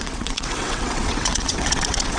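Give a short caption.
Mountain bike rolling fast down a dirt and loose-stone trail: tyres crunching over the ground, the bike rattling and clattering with many sharp clicks, and wind buffeting the helmet-mounted action-camera microphone in a constant low rumble.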